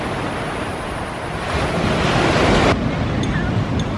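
Steady rushing noise of wind buffeting the microphone, swelling louder for about a second before cutting off abruptly about three seconds in.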